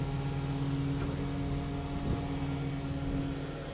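A large engine running steadily at a constant speed, with a brief click a little past two seconds in.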